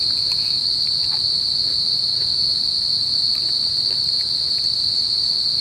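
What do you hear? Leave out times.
A steady, high-pitched drone of insects, one unbroken tone at an even level, with a few faint clicks scattered through it.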